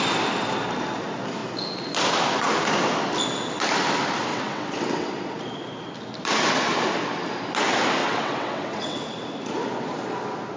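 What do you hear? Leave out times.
Badminton rackets striking shuttlecocks.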